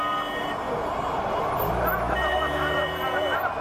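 Street traffic: a held vehicle horn note that stops about half a second in, then a heavy vehicle's engine rumble with another held horn from about two seconds in, over background voices.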